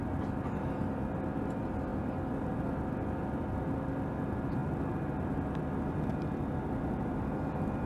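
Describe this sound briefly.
Steady engine and airflow noise inside the cabin of an Airbus A320 in flight shortly after takeoff, with a constant low hum running through it.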